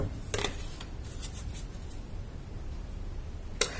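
A deck of tarot cards handled by hand: a few faint rustles of card stock, then one sharp click near the end.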